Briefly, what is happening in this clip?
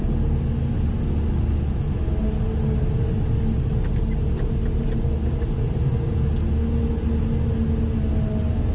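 Wheel loader's diesel engine running steadily as the loader pushes snow with a pusher box, heard from the operator's seat.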